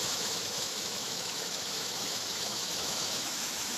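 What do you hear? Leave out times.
Forest stream's small waterfall and cascade rushing and splashing steadily over mossy boulders.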